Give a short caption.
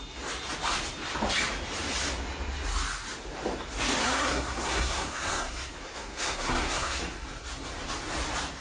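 Heavy gi fabric rustling and bodies shuffling and scuffing on foam puzzle mats as a pendulum sweep is drilled, with a few dull thumps as a body is swept over and lands on the mat.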